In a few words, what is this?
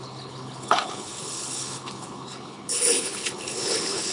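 grain pouring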